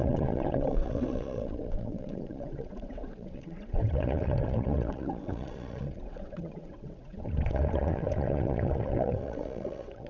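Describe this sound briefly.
Diver's exhaled bubbles from a hose-fed regulator.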